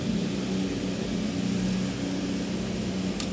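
A steady low mechanical hum over a background hiss, with a single sharp click near the end as the laptop's plastic top case is handled.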